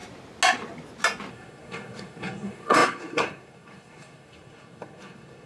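Fork and plate clinking: a couple of sharp clinks about half a second in, then a louder clatter as the plate is set down on the table between two and a half and three and a half seconds in, with light taps of cutlery in between.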